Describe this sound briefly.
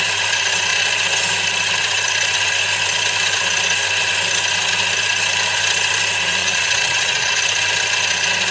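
Small metal lathe running steadily with a constant motor hum while the cutting tool takes a light facing cut, relieving the inner section of a rough casting about ten thou deeper.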